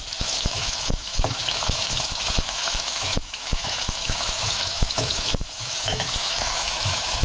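Sliced onions sizzling steadily in hot oil in a kadhai over a low flame, while a steel spoon stirs them, clinking and scraping against the pan in frequent light knocks.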